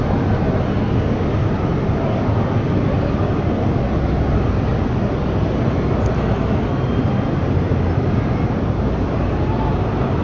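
Steady low outdoor background rumble, even in level throughout, without any distinct event standing out.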